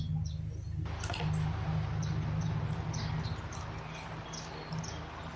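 A plastic 3×3 Rubik's cube being turned fast by hand in a speedsolve: quick, light clicks of the layers turning, over a steady low hum.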